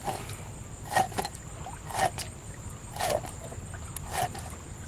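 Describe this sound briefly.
Kitchen knife scoring a whole fish crosswise on a plastic cutting board.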